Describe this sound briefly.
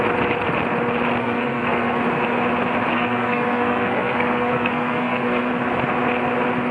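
Jeep Liberty (KJ) driving at a steady speed: a steady engine drone over even tyre and road noise.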